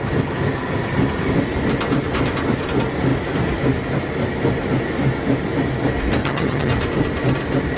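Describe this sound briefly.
Small steam locomotive running along the line, heard from its footplate: a steady beat of the engine and wheels on the track.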